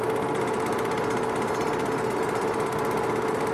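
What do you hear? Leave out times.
Movie projector running: a steady, rapid mechanical clatter with a constant motor hum.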